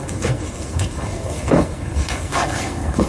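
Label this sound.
sponge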